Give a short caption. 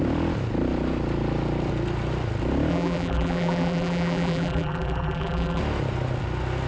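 Off-road vehicle engine running hard across sand, its revs rising and falling repeatedly.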